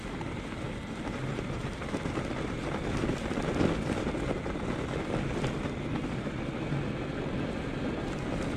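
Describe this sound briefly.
Wind rumbling on the microphone of a moving e-bike, mixed with its studded fat tires rolling over packed snow.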